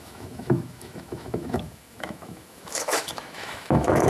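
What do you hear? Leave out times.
Hands working plastic fittings and hose on a plastic RV fresh water tank: scattered small taps, clicks and scrapes.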